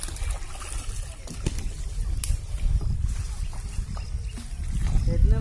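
Pond water sloshing and splashing as men wade and drag a seine net through it. A low rumble lies underneath, with a few sharp clicks.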